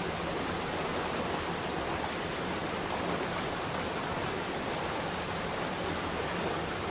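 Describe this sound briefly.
Steady rushing noise, even and unbroken, with no pitch or rhythm, like water running or pink noise: the masking sound of a subliminal track.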